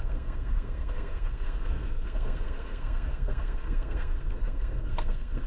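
Off-road vehicle crawling slowly over a bumpy dirt trail: a steady low rumble of engine and tyres, with one sharp knock about five seconds in.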